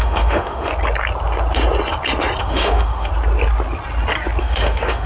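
A person chewing and biting food close to the microphone, with irregular crisp crunches, over a steady low hum.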